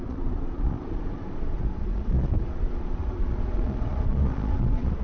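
BMW E90 330i's straight-six engine pulling hard under acceleration, its note rising as the revs climb, heard from inside the cabin with wind buffeting the microphone.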